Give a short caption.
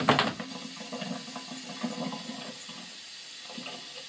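Water running steadily from a shower-hose spout onto a bird's foot and a person's hand.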